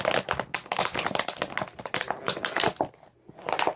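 Plastic crinkling and crackling as it is handled close by: a quick, irregular run of snaps with a short lull about three seconds in.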